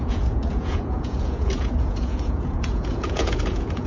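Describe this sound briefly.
Scattered light clicks and rustles of a small potted plant and its pot being handled during repotting.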